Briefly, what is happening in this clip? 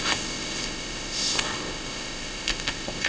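Hand sewing: needle and thread drawn through a woven fabric label and a fluffy microfiber-yarn knitted coaster, giving soft scratchy rustles.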